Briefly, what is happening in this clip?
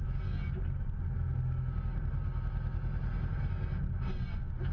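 A motor vehicle's engine running steadily, its pitch rising and falling a little now and then.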